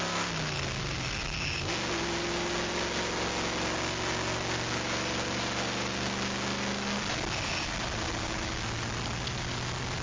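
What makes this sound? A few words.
truck engine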